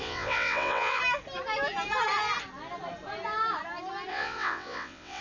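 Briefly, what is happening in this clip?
Several girls' voices talking over each other at once: high-pitched, excited chatter with squeals, too tangled for single words to stand out.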